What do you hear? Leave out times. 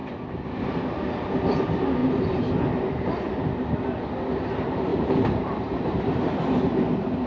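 Siemens EMU suburban local train accelerating, heard from its open doorway.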